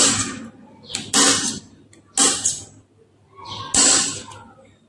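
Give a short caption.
Kitchen knife slicing mushrooms directly on a stone countertop.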